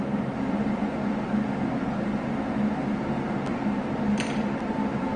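Steady low machine hum with a faint click about four and a half seconds in.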